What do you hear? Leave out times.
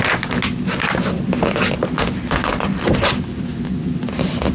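Pages of a thick glossy magazine being turned by hand.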